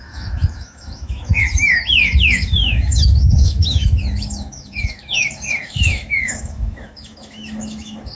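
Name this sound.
songbird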